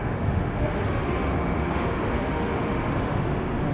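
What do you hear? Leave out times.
City street ambience: a steady rumble of traffic.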